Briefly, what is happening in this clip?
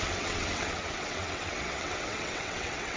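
Steady rushing of a small rocky stream running in rapids, mixed with wind on the microphone.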